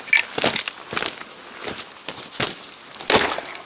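Axe splitting a stubborn old oak log on a chopping block: several lighter knocks, then one hard strike near the end that leaves the blade stuck in the wood.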